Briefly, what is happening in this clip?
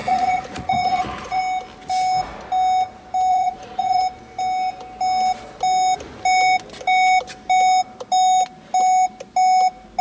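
Volkswagen in-car warning chime beeping steadily.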